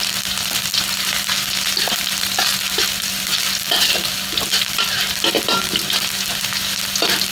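Shallots, garlic, chilli and belacan shrimp paste sizzling in hot oil as they are sautéed until fragrant and crisp. A utensil clinks and scrapes against the pan as it stirs, with irregular sharp clicks over the steady sizzle.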